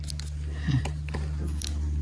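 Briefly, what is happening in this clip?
Plump stems of wild phueng mushrooms being cut: a run of short, crisp crunches and clicks, irregular and repeated throughout, over a steady low hum.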